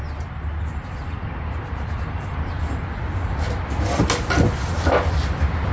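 A long metal straightedge being shifted and set down on a plywood sheet: a few short scrapes and knocks about four seconds in, the loudest a sharp knock about a second later, over a steady low hum.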